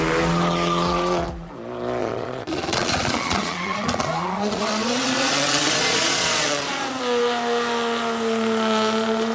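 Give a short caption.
Cars drifting: engines held at high revs, the pitch rising and falling as the throttle is worked, with tyre squeal.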